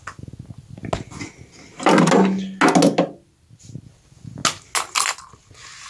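Electrolux vacuum floor tools with chrome elbows being handled, set down and picked up on a hard floor: a series of knocks and clatters, the loudest about two seconds in with a short ring, then a few lighter clicks near the end.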